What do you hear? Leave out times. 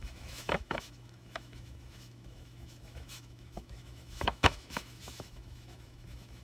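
Scattered clicks and knocks of desk work with markers and paper.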